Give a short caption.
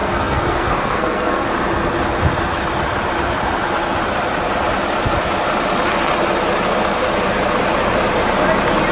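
Children's voices calling and shouting at a distance, blended into a steady hum, with a few brief clicks.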